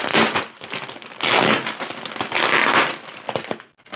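Plastic mailer bag being handled and pulled open, its thin plastic crinkling in three loud bursts.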